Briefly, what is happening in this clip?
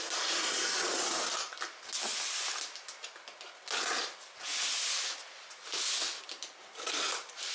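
Cardboard box and its packing being handled.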